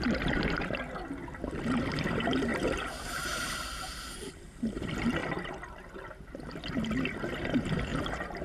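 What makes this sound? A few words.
scuba regulator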